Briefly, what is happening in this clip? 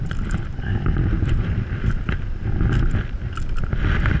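Close handling noise: a nylon rain jacket rustling and scraping, mixed with wind buffeting the microphone, while a caught largemouth bass is unhooked by hand.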